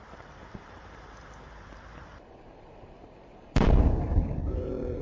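Calcium carbide (acetylene) charge detonating: one sudden, very loud blast nearly four seconds in, dying away over the next second or so.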